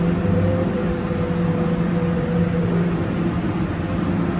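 Kawasaki R211 subway car standing at the platform, its onboard equipment giving a steady hum over a loud rushing noise.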